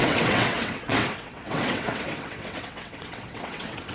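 Clear plastic packaging bag crinkling and rustling as a bagged horse rug is handled, with one sharp knock about a second in.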